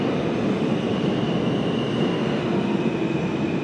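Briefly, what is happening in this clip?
R160A-2 subway train pulling into a station and braking to a stop. Steady rumble of wheels on rail carries high squealing and whining tones.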